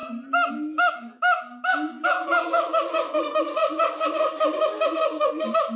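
Siamangs singing: a rapid series of loud, honking hoots, a few a second at first and quickening after about two seconds, with a lower series of booming notes sounding beneath them.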